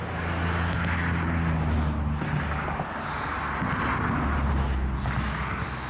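Road traffic passing by, a steady rumble of tyres and engines that swells twice as vehicles go past.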